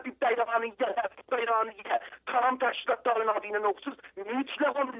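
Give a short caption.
A person talking continuously over a telephone line, the voice thin and narrow as a phone call sounds, with only brief pauses.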